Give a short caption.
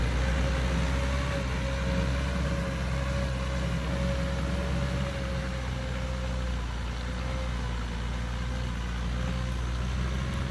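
Massey Ferguson 290 tractor's diesel engine running steadily under load while pulling a tillage implement through dry soil, with a thin whine that wavers slowly in pitch.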